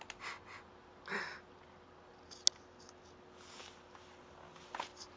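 A cat eating dry kibble from a plastic tub: a few scattered crunches and rustles, with one sharp click about two and a half seconds in. A steady faint hum runs underneath.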